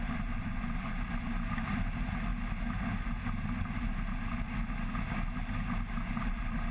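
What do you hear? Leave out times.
Flexwing microlight trike's pusher engine and propeller running steadily in level cruise, mixed with heavy wind rush on a wing-mounted microphone.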